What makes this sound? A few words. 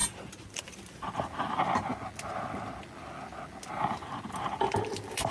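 slime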